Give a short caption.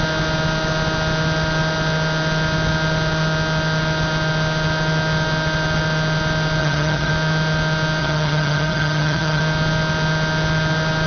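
Phantom FX61 flying wing's electric motor and propeller whining at a steady pitch, heard from the onboard camera.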